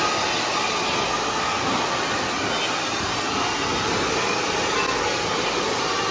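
Handheld hair dryer running steadily, blow-drying wet hair.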